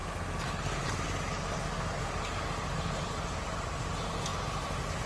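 Kubota DC-105X combine harvester's diesel engine running steadily at an even pitch as the machine travels on its rubber tracks.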